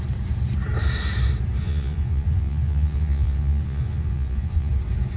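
Steady low background rumble, with a short faint scratch of a marker pen drawn across copper pipe about a second in.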